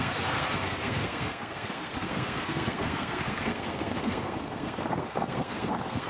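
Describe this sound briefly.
City bus running along the road, heard from inside: steady engine and tyre noise on wet pavement.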